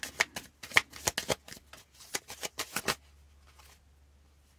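Hands shuffling a deck of oracle cards: a rapid run of crisp card clicks and snaps that stops about three seconds in.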